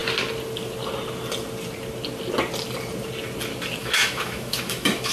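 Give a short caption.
Forks clinking and scraping on plates, with wet chewing, slurping and mouth smacks of people eating pasta and salad: irregular short clicks over a faint steady hum.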